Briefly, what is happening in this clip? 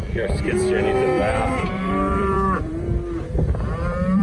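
Several cattle mooing in overlapping calls, one after another.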